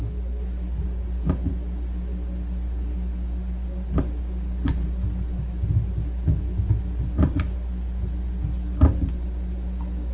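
Steady low electrical hum with scattered light clicks and taps, about seven in all, the sharpest about nine seconds in.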